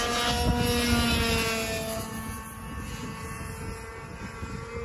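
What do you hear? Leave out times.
IAME X30 Senior two-stroke kart engine running at speed, heard from on board.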